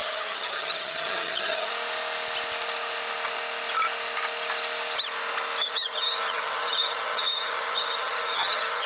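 A motor running steadily with a whine; its pitch sags about half a second in, as if briefly loaded, and comes back up. Short high chirps and squeaks sound over it in the second half.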